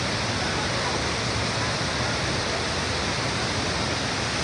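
Niagara's Horseshoe Falls: a steady, even rush of heavy falling water.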